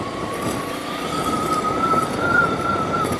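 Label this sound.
motorcycle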